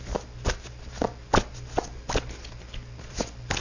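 A deck of oracle cards being shuffled by hand: a string of short, irregular card slaps and clicks, about three a second.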